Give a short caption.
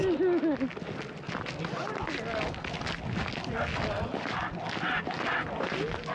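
Footsteps of several people and dogs on a paved path, a quick run of short scuffs and taps.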